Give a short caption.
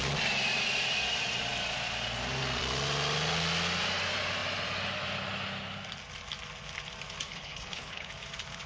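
A vehicle driving, with a steady low rumble.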